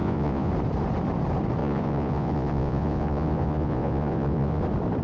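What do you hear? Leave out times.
Steady road and wind noise of a car driving at speed on a rural road, with wind rushing over the microphone.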